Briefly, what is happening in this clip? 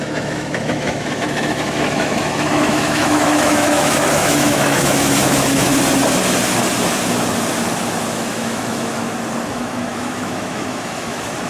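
Yamaha WaveRunner personal watercraft running at speed, its engine pitch rising and falling as it turns.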